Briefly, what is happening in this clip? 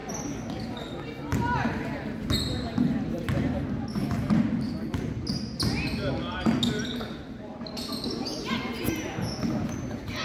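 A basketball bouncing on a hardwood gym floor, with short high sneaker squeaks from players running, over spectators talking and calling out in a large gym.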